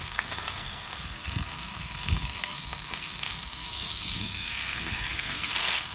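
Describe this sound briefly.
Battery-powered motorised Thomas toy train running on plastic track: a steady whirring hiss with a faint whine and scattered small plastic clicks.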